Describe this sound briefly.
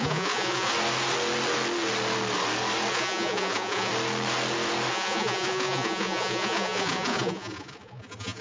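Monster truck's V8 engine revving hard, its pitch repeatedly rising and falling as the truck spins and turns on dirt.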